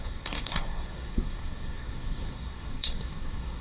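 A few isolated computer keyboard keystrokes, faint and spaced out: a cluster about half a second in, a sharper one about three seconds in and another near the end. They are field entries being typed into drill-hole software.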